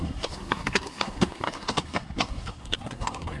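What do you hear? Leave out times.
Hooves of several horses striking a gravel and dirt track: a quick, irregular run of clip-clops.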